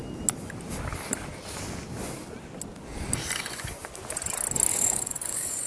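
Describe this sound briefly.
Spinning reel being cranked against a hooked bass.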